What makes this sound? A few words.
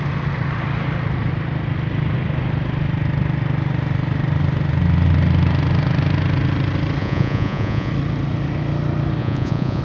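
motorcycle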